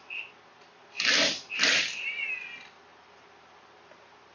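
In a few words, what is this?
impact wrench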